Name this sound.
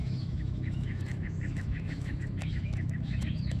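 bird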